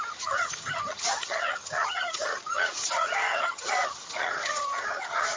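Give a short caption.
A pack of beagles baying together on a running chase, many overlapping hound voices calling without a break. The calls are the hounds giving mouth as they run the track, with big full voices.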